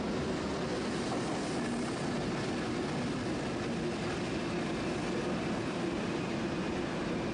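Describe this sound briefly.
Electric freight train headed by a JR Freight EH500 locomotive passing at close range.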